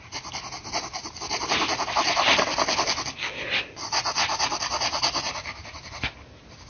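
Graphite pencil scratching on sketchbook paper in a rapid run of short, light strokes as strands of hair are sketched in; the strokes stop about five and a half seconds in.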